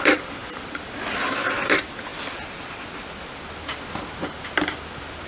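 Tip of a small flat-blade screwdriver scraping along a steel rule, scoring a groove into thin craft-wood sheet: two strokes, each ending in a sharp click, then a few faint taps.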